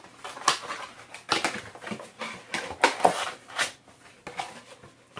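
Cardboard box being turned inside out and refolded by hand: irregular scraping and rustling of the cardboard flaps, with several sharper scuffs spread through.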